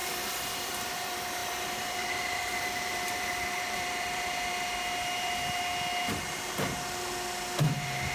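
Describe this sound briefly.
HCC 150A aluminium-chip briquetting press running: a steady mechanical hum and whir with a couple of steady tones.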